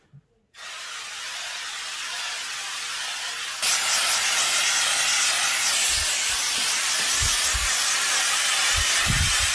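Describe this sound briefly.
Homax orange peel aerosol wall texture being sprayed.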